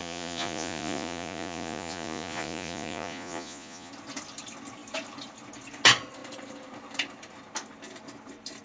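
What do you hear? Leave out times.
Soaked sesame seeds and their soaking water are tipped from a bowl into a metal sieve in a stainless-steel sink, with a spoon clinking and scraping against the bowl and sieve in many sharp knocks.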